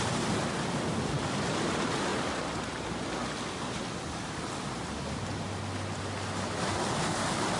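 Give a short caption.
Sea surf breaking and washing over shoreline rocks.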